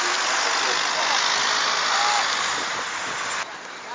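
Road traffic: a car driving past on asphalt, its tyre and road noise a steady hiss that cuts off abruptly near the end.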